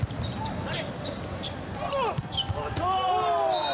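Indoor volleyball rally: a few sharp ball hits and shoes squeaking in short gliding squeals on the court floor, mostly in the second half, over steady arena crowd noise.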